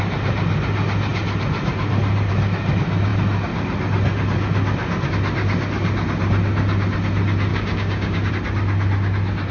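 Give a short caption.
Peppercorn A1 Pacific steam locomotive 60163 Tornado, a three-cylinder engine, exhausting in fast regular beats as it pulls a train away from a station, fading as it draws off.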